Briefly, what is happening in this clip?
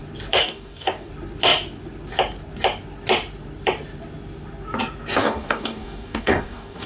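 Kitchen knife chopping cucumber on a wooden cutting board.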